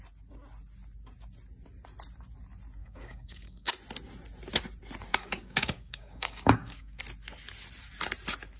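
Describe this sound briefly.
Plastic shrink-wrap being torn and peeled off an iPhone 11 Pro Max box.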